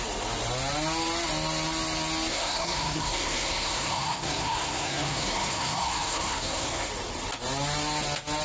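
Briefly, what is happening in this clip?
Sawmill saw cutting through a large trembesi (rain tree) log, running steadily under load. Its pitch sags and recovers again and again as the blade bites into the wood.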